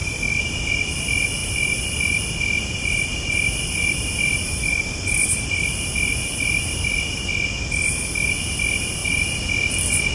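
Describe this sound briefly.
Insects chirping in chorus: a steady fast trill.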